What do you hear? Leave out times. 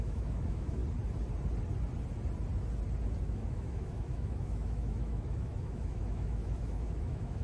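Churning sea water rushing steadily, a constant deep rumble under a softer hiss with no separate wave breaks.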